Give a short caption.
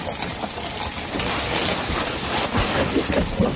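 Merino sheep eating fresh grass from a feed trough: many short crunching and tearing sounds as they pull and chew the blades.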